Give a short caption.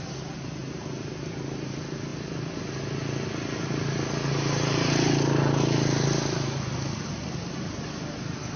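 Engine of a passing vehicle.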